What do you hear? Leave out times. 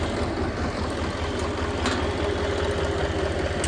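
HMT 3511 tractor's three-cylinder diesel engine idling steadily, with a few light clicks as the bonnet latches are undone.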